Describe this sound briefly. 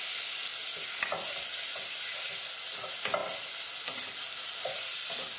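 Bacon lardons sizzling steadily as they fry in oil in a hot pan.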